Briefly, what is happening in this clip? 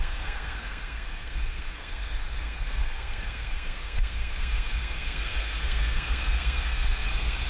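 Road and traffic noise while riding through city traffic among buses and taxis.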